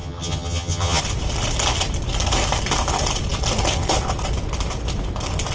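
Small clear plastic bags of diamond-painting drills crinkling as they are handled and opened, with a couple of sharper clicks about two and four seconds in.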